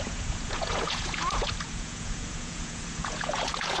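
A hooked trout thrashing and splashing at the water's surface as it is reeled in to the bank. There are splashes about a second in and a longer, louder spell of splashing near the end, over a low wind rumble on the microphone.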